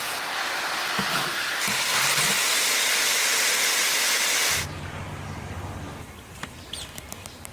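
A steady hiss cuts off suddenly about five seconds in. A quieter low hum follows, with a few light clicks near the end.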